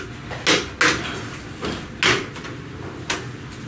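About six sharp clicks and knocks at irregular intervals, the sound of a plastic laptop and its parts being handled and set down.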